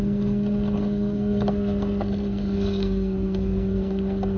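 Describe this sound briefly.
A steady, even-pitched motor hum, like a small engine running at constant speed.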